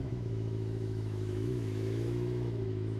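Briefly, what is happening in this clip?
Motorcycle engine heard from the rider's seat while riding, its pitch rising with the throttle and dropping back several times as he accelerates and eases off.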